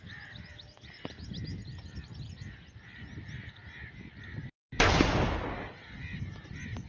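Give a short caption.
Crows cawing over and over, with many smaller birds chirping.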